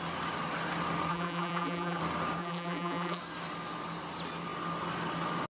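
Udon noodle-making machinery running with a steady mechanical hum, with two high whines that fall in pitch midway; the sound cuts off abruptly near the end.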